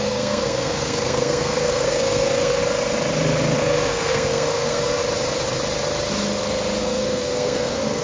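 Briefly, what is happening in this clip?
Pressure washer rotary surface cleaner running over wet paving slabs.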